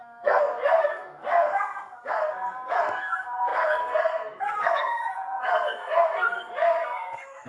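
Several dogs howling together, a puggle, a rat terrier and a dachshund-pug mix, their pitched howls overlapping and swelling again and again, about once a second.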